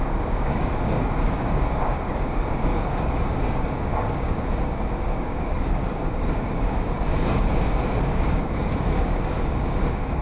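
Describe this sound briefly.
Car driving on a wet road, heard from inside the cabin: steady tyre and engine noise.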